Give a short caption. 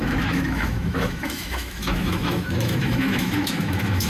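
Hook-lift skip lorry's diesel engine running under load to work its hydraulic arm while a loaded steel roll-off skip is hauled along the road, giving a continuous low rumble with irregular metal clanks and scraping.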